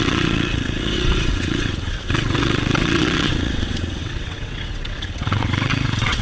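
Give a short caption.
Honda CRF230 dirt bike's single-cylinder four-stroke engine revving up and down, the pitch rising and falling as the throttle is worked on a rough trail.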